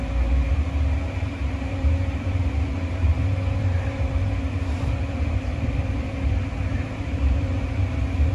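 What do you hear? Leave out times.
Schöma maintenance locomotive running at low speed, heard from inside its cab: a steady low rumble with a constant hum over it.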